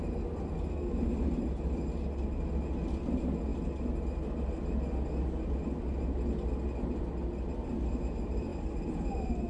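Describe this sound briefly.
Jelcz M121MB city bus heard from inside the passenger cabin while driving: steady low engine and road rumble.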